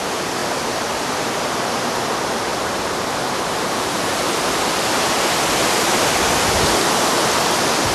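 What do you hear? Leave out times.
Strong wind gusting through the trees as a thunderstorm moves in.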